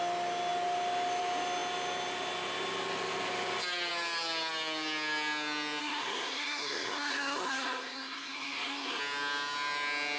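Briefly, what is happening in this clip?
Delta benchtop thickness planer running, really loud.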